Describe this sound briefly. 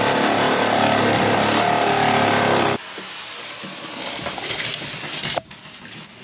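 Jigsaw cutting a window opening through the cargo trailer's metal wall.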